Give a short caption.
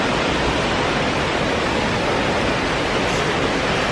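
Rushing water of Kumu Falls, a steady, even rush of noise.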